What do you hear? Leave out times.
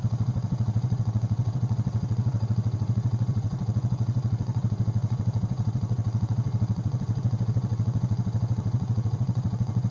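An engine idling steadily: a low, even hum with a fast regular pulse.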